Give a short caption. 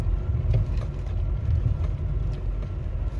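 Force Gurkha SUV driving slowly over a rough, rocky gravel road, heard from inside the cabin: a steady low engine and tyre rumble with scattered knocks and rattles as the vehicle jolts over the stones.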